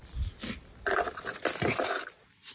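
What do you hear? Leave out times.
Shredded paper-ribbon packing filler and cardboard gift packaging rustling and crinkling as a hand arranges items in the box.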